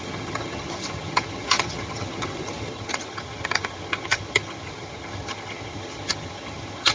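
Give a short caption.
Scattered small clicks and taps of a metal laptop display hinge and the plastic display case being handled and fitted together by hand, coming at irregular moments over a faint steady hum.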